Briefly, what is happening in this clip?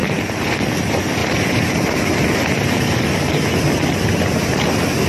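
Jet boat engine running with a steady low drone under heavy wind noise on the microphone.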